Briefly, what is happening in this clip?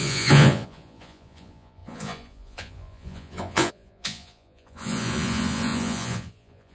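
12 V cordless drill boring holes into a laminate-faced corner post with a twist bit. It runs in several short bursts.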